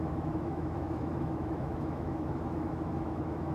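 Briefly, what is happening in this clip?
Steady drone inside the cabin of a Boeing 737-800 with CFM56-7B engines: engine and airflow noise with a constant low hum and a few steady tones, unchanging throughout.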